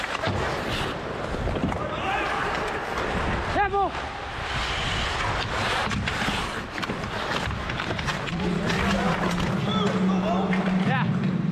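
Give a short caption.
Ice hockey play heard from a player's body-mounted camera: skate blades scraping and carving the ice and sticks and puck clacking, as many short knocks over a steady rushing noise.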